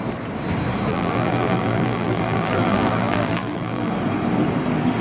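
2012 Switch LP SW low-profile turntable stretch wrapper running a wrap cycle: the turntable turning a pallet load while plastic stretch film feeds from the carriage. A steady mechanical running noise with thin high whines and a couple of sharp clicks, getting louder a little under a second in.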